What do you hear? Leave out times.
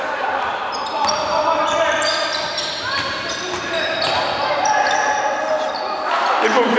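Basketball being played in a large sports hall: sneakers squeaking on the wooden court, the ball bouncing, and players and onlookers shouting, all echoing in the hall.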